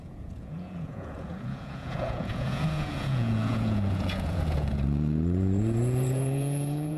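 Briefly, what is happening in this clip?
Ford Focus rally car approaching on a gravel stage, its engine note rising and falling as the throttle is worked.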